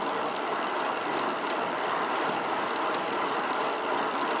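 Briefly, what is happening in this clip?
Steady rush of highway traffic and road noise heard from a road bike riding along a busy highway.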